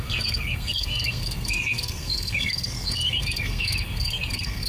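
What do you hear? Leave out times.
Nature ambience of a rapid, even, high-pitched chirring, like insects, with many short bird chirps over it and a steady low rumble underneath.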